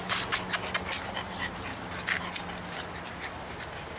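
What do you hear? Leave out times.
Bullmastiff puppies moving about and making small sounds.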